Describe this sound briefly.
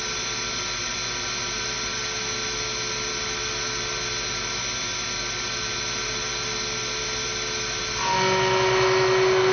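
Sherline mill spindle running steadily with a high whine, a 3/8 inch end mill in the chuck, milling the edge of a brass bar.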